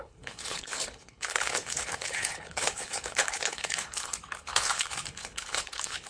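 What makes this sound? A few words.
rustling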